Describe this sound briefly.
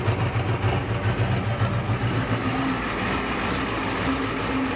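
Naturally aspirated Ford 7.3L IDI V8 diesel idling after sitting a year, running rough; the owner suspects the injection pump is out of time.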